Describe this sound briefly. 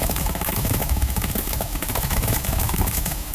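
Typing on a computer keyboard: quick runs of key clicks broken by a few brief pauses.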